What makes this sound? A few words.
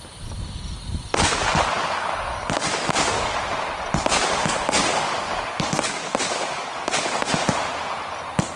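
firework cake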